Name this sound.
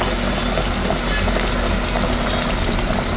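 simmering curry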